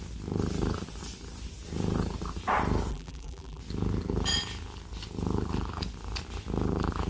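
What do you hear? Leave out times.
Siamese cat purring steadily up close.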